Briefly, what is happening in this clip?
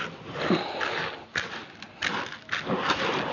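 A hand squishing and turning a wet rice stuffing in a bowl: irregular, repeated rustling squelches of oiled rice, herbs and tomato paste being kneaded together.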